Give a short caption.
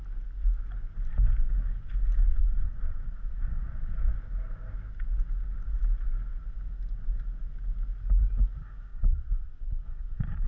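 Wind rush and low rumble on a helmet-mounted action camera during a downhill mountain-bike ride over a rough dirt trail.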